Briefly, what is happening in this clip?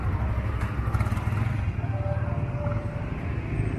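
Motorcycle engine running as it passes close by, over a steady low rumble of street traffic.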